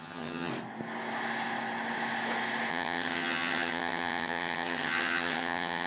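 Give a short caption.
Electric sanding-drum spindle machine running with a steady hum as a willow cricket bat blade is pressed against the spinning drum.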